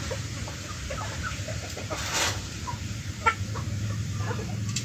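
Chickens clucking faintly in the background in short scattered calls, over a low steady hum, with one louder call-like sound about two seconds in.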